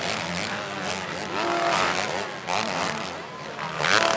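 Motocross dirt bikes racing on a dirt track, their engines revving up and dropping away in a rising and falling whine as the riders work the throttle.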